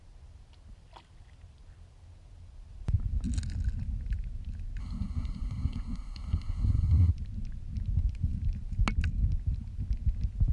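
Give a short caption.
Underwater sound heard through a submerged camera: a muffled low rumble of moving water, with scattered sharp clicks.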